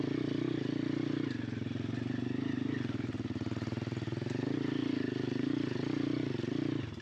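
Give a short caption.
Dirt bike engines running at low trail speed.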